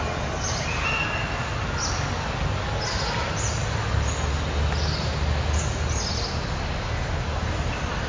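Small forest birds giving short, high chirps, about one a second, that stop about two-thirds of the way in, over a low steady rumble of background noise.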